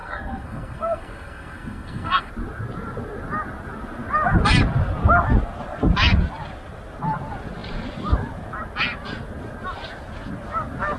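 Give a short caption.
A flock of snow geese calling, many short honks overlapping on and off.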